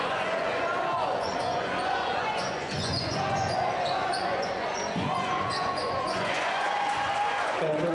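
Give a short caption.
Spectators' chatter filling a gymnasium during a basketball game, many voices overlapping, with a basketball bouncing on the hardwood court at intervals.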